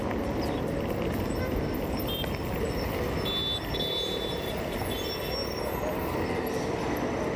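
Wind rushing over the microphone of a camera on a moving bicycle, with road traffic running underneath. A few short high chirps sound around the middle.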